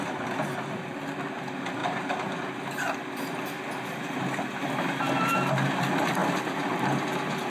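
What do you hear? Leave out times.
Volvo 35-tonne tracked excavator's diesel engine running under load as the machine works its boom and bucket, with scattered clanks and knocks of steel.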